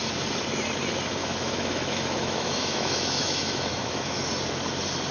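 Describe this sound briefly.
Helicopter running on the ground, its engines and rotor going steadily, with a thin high whine over a low hum.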